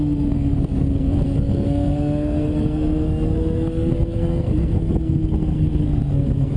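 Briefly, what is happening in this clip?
Suzuki GSR 750 inline-four motorcycle engine pulling along at moderate revs, its note rising and falling with the throttle through the bends.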